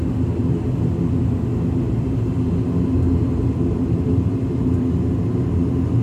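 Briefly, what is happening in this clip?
ATR twin-turboprop airliner's engines and propellers running at low power while the aircraft taxis after landing, heard from inside the cabin. A steady, loud, low drone with a faint steady whine above it.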